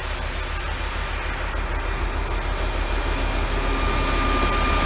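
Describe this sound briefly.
Double-headed freight train with two Russian-built Ludmilla diesel locomotives.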